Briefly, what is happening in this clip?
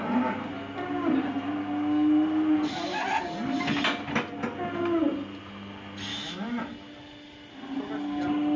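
Cow restrained in a hoof-trimming crush mooing repeatedly in long, low calls, over a steady low hum.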